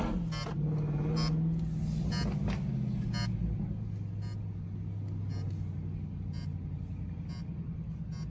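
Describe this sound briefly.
Car engine heard from inside the cabin, idling and blipping at low speed.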